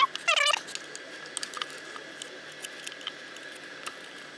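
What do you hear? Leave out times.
Small clicks and taps of hand tools and engine parts being handled.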